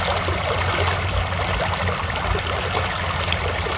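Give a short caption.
Shallow floodwater running fast over a rice-field bank, a steady rushing.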